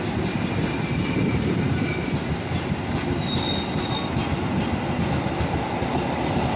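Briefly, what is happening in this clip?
Passenger coaches rolling past with a steady rumble of wheels on rail.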